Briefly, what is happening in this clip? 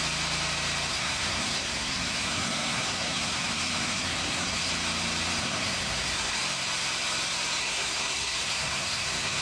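Blown polystyrene-bead cavity wall insulation being injected through a hose into a brick wall: a steady rushing hiss over the low hum of the blowing machine.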